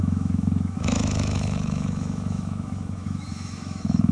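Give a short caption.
Adult female cheetah purring right at the microphone.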